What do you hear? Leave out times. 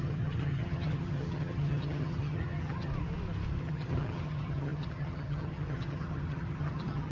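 City street traffic.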